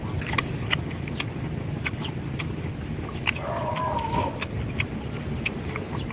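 Chopsticks clicking and tapping against ceramic rice bowls and a clay pot during a meal: scattered light clicks, a few every second. A faint, short wavering call sounds about three and a half seconds in.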